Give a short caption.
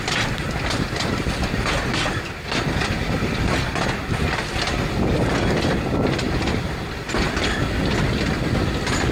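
Narrow-gauge steam train hauled by the Hunslet tank engine Maid Marian, heard from a carriage while running: a steady rumble of the moving carriage with the wheels clicking and clattering irregularly over the track.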